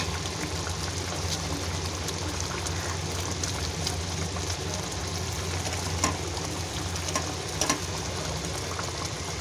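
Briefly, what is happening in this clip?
Thick creamy curry gravy simmering in a nonstick pan: a steady bubbling hiss over a steady low hum, with a few light knocks of a silicone spatula against the pan as it is stirred.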